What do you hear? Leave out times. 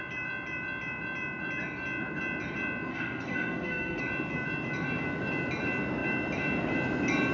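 Railroad grade-crossing warning bells ringing in a steady, pulsing rhythm.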